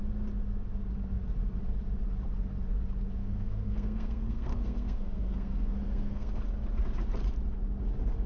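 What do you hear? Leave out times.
Toyota Land Cruiser 70's 1HZ straight-six diesel running as the truck drives on a dirt and gravel forest road, over a steady low rumble of tyres on the track, with occasional sharp ticks from stones.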